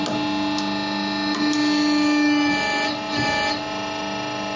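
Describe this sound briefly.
Hydraulic press motor and pump running with a steady hum while the ram crushes a pink plastic cylinder.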